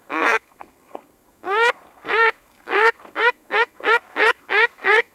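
Duck quacking: a single quack, then after a short pause a steady string of about ten loud quacks at roughly three a second, in the pattern of a mallard's quacking.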